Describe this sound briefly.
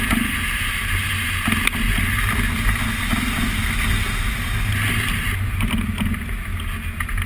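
Airflow rushing over the microphone of a camera on a hang glider in flight, a steady rush of wind noise that swells and eases.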